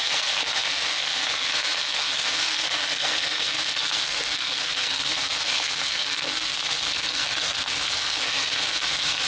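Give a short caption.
Pieces of spice-coated tripe frying in hot oil in a wok: a steady sizzle with scattered small pops.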